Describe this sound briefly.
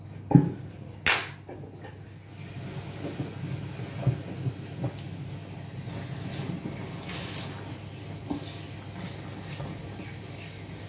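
Hands in a sink of soapy water and thick suds.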